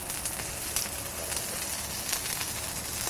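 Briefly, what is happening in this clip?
Beef burger patty sizzling steadily on a Blackstone flat-top griddle, with a few faint clicks of a metal spoon.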